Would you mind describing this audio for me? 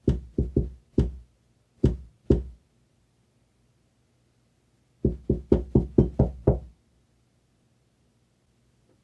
Sound effects > Human sounds and actions
Various Door Sounds - Knocking, Opening/Closing, Rattling
recorded on an audio technica at8035 as a test, just wanted to see how the directionality sounded from across the room- figured i'd throw it up here in case the sounds were of any use to anybody!